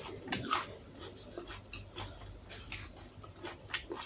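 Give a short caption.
Close-up chewing and wet lip smacks of a person eating rice, dal and potato curry by hand, in irregular short clicks.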